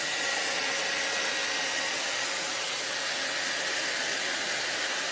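Handheld hair dryer blowing steadily: an even rush of air with a faint steady whine.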